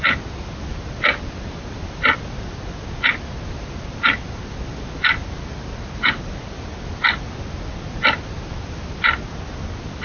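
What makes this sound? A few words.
clock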